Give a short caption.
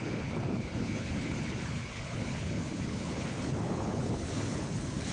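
Twin jet engines of a Boeing 767 running at high power as it rolls down a rain-soaked runway, with a thin, steady high whine over a broad rush of engine noise and spray. Heavy wind buffets the microphone throughout.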